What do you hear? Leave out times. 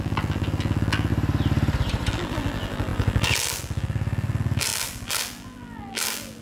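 Small motorcycle engine running unevenly, its revs rising and falling.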